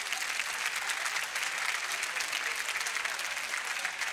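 Studio audience applauding, a dense, steady clatter of many hands clapping.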